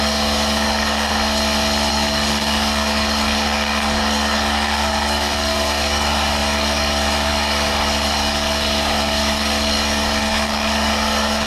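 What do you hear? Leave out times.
High-pressure washer running steadily: a constant machine hum under the hiss of the water jet from the lance spraying the car's bodywork.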